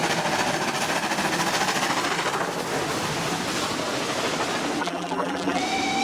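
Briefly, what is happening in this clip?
Steam train with locomotives 70 083 and 41 018 passing close by, a steady loud run of exhaust and rolling noise.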